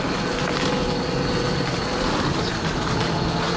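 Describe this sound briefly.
Electric motor of a Kawasaki KX 85 converted with a Wired Off-road GK-85 kit, whining as the bike is ridden.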